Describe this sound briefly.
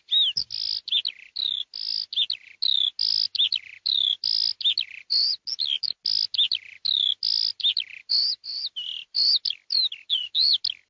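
Eurasian skylark singing: a long, unbroken stream of rapid, high chirping and warbling notes with no pauses.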